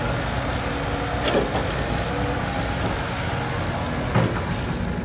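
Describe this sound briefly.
Caterpillar hydraulic crawler excavator running steadily while digging soil, its engine and hydraulics giving a steady hum with a faint whine.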